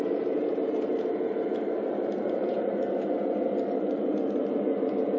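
G-scale model Santa Fe Super Chief passenger train backing slowly along the track: a steady running hum with faint light ticks from the wheels on the rails.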